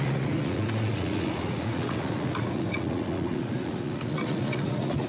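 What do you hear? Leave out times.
Hand scrubber rubbing back and forth over a car radiator's metal fins in a series of quick scratchy strokes, over a steady low mechanical hum.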